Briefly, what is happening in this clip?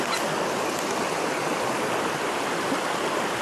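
A mountain river rushes steadily over rocks.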